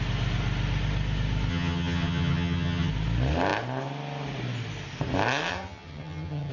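Nissan 370Z's 3.7-litre V6 idling through a freshly fitted aftermarket Y-pipe exhaust, then revved twice, about three and a half and five and a half seconds in, each time rising in pitch and falling back toward idle.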